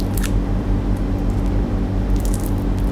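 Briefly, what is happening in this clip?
A steady low hum in a small room, with a few faint, sharp clicks scattered through it.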